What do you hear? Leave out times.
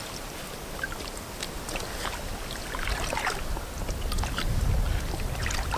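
Loch water splashing and sloshing in short bursts as a container is dipped and swished at the shoreline.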